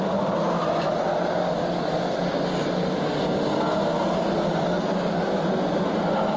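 A pack of saloon stock cars racing, many engines running together in a steady, dense drone.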